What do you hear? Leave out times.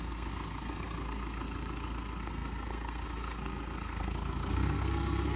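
Diesel engine of a Caterpillar backhoe loader running.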